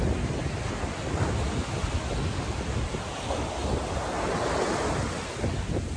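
Small waves breaking and washing over sand in shallow surf, swelling and fading, with wind rumbling on the microphone.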